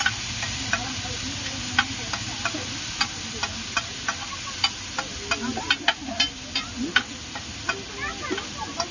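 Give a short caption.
Pav bhaji sizzling on a large flat iron tawa while a steel spatula scrapes and clacks against the griddle as the mix is stirred and spread.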